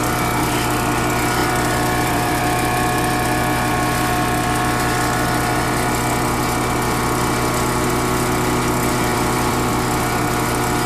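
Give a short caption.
Small engine of a portable track-welding machine running steadily at one constant speed, its pitch unchanging.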